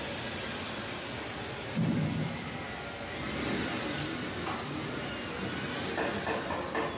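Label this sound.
motor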